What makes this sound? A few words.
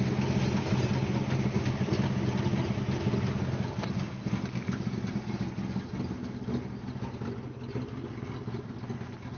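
car exhaust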